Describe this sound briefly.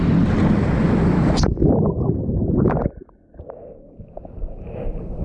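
Wind rushing over a chest- or board-level action-camera microphone, mixed with spraying whitewater as a surfboard rides a breaking river wave.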